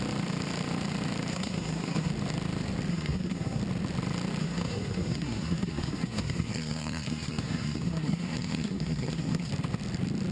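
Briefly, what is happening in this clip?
Engine of an open-cockpit dirt-track race car running steadily, heard from inside the cockpit while the car drives around the track.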